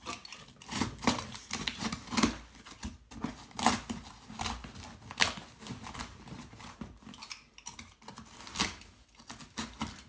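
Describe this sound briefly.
A corrugated cardboard shipping box being torn open by hand: irregular rips, scrapes and knocks of cardboard and packing tape, with short pauses between.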